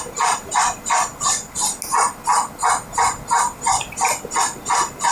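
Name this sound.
mechanism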